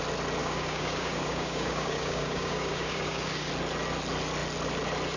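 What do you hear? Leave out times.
Power King stump grinder running steadily under load, its cutter wheel chewing into an ash stump over the constant drone of the engine.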